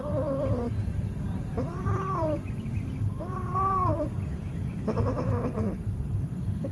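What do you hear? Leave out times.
Domestic cats mating.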